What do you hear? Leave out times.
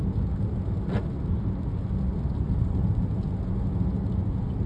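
Steady road and tyre rumble heard from inside a moving car's cabin on a wet highway.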